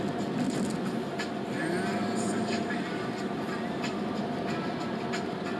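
Steady engine and road noise heard from inside a moving taxi, with a constant hum and faint, evenly spaced clicks about every two-thirds of a second.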